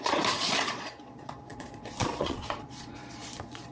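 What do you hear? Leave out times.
Paper and thin cardboard packaging handled and unfolded by hand.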